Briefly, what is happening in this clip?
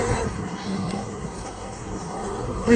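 Honeybees buzzing around open hives.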